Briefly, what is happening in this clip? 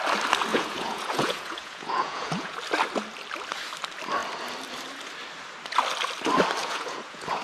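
Hooked salmon thrashing and splashing at the surface of a shallow river as it is played on a rod, over the steady rush of the current.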